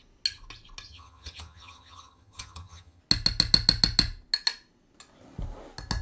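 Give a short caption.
Metal spoon clinking and tapping against a glass jar while yeast is stirred into hydrogen peroxide with soap.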